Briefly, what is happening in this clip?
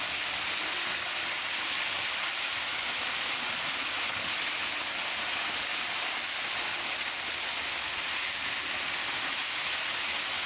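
Several Lionel O-gauge electric model trains running on three-rail track: a steady, even rattle of metal wheels and motors on the rails, with no break.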